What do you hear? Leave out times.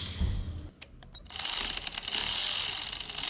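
Power ratchet running, undoing the cylinder head bolts of a Yanmar 4JH3E marine diesel.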